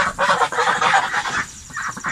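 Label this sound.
goose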